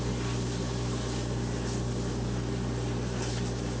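Steady low electric hum of a running kitchen appliance.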